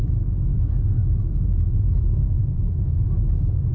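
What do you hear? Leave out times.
Car driving along: a steady low rumble of road and engine noise.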